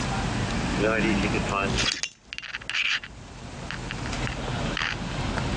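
Outdoor street background with a cluster of loud sharp clicks and rattles about one and a half seconds in, a brief dropout among them, and a few scattered single clicks over the next three seconds.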